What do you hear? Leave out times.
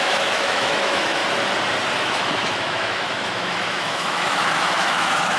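Jet engines of an Airbus A330, two Rolls-Royce Trent 700 turbofans, at climb power just after takeoff.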